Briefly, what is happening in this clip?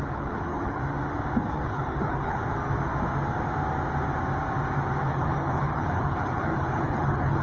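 Diesel engine of a Metrowagonmash 81-731 (MÁV class 6341) diesel railcar working under load as the train accelerates. It is a steady low drone that grows gradually louder.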